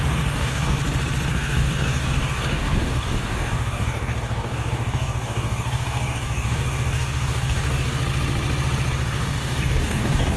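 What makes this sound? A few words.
motorcycle engine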